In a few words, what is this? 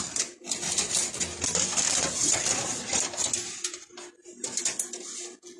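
foil tray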